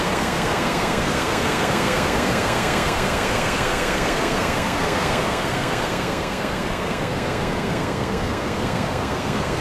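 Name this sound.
ocean waves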